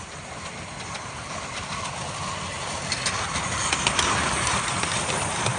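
Miniature steam locomotive, a scale LNER A4 'Sir Nigel Gresley', running past with its train of carriages: a low rumble that grows louder as it approaches, with sharp clicks and clatter from the wheels on the track as it passes close by, from about halfway through.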